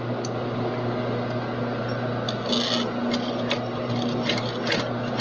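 Industrial sewing machine's motor humming steadily while the machine stands idle, with a brief rustle and small clicks as nylon webbing is shifted under the presser foot; the clicks come more often in the last two seconds.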